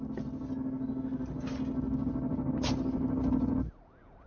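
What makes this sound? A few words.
drone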